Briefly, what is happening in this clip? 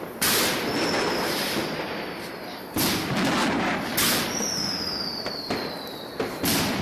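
Fireworks going off at close range.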